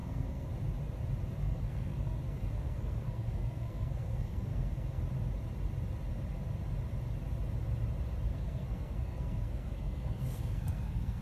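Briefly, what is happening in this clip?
Car cabin noise.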